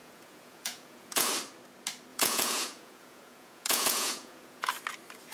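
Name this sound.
airsoft pistol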